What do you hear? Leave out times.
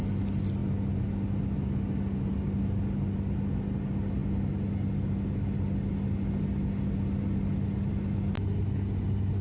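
Cabin drone of an ATR-72 turboprop in cruise.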